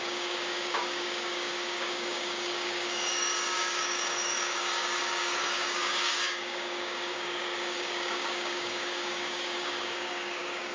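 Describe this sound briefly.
Table saw running with a steady whine over the dust collector's rush.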